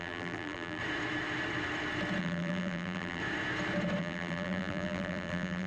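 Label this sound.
metal lathe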